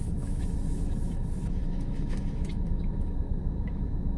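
Steady low rumble of a parked car running, heard inside its cabin, with a few faint clicks and a sip through a straw near the end.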